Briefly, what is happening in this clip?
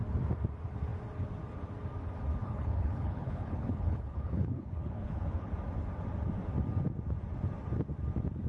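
Airliner's jet engines on approach: a steady low rumble with a faint steady whine, and wind buffeting the microphone.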